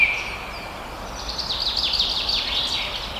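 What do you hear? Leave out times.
A bird singing.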